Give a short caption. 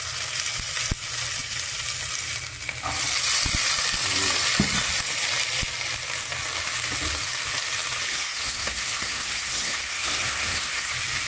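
Hot coconut oil sizzling in a pan as green chillies, curry leaves and chopped onions fry and are stirred with a wooden spatula.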